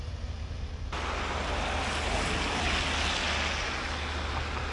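Steady outdoor rushing noise over a low hum, jumping louder about a second in.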